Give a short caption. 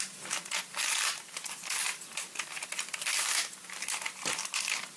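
Plastic layers of a handmade 3x3x5 cuboid twisty puzzle being turned by hand: quick, irregular runs of clicks and clacks as the layers snap round.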